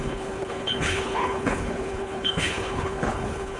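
Haas ST-30 CNC lathe's 12-station tool turret indexing station by station, a short beep and a clunk about every one and a half seconds, over the machine's steady hum.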